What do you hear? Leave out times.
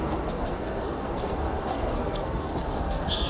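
Wild birds calling in the woods.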